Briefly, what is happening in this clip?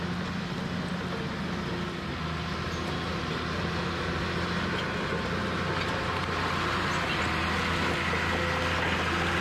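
Caterpillar D4 crawler dozer's diesel engine running steadily under load as the blade pushes dirt and rock.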